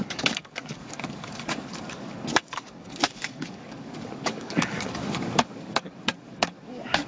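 A run of sharp, irregular knocks and clicks, roughly one or two a second at uneven spacing, over a faint steady hiss.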